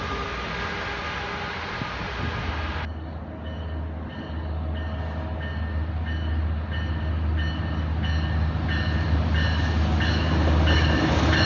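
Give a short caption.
Metrolink passenger train rolling slowly past at close range.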